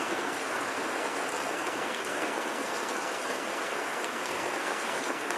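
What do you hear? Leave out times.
Steady rain falling on paving and grass, a dense, even hiss of drops.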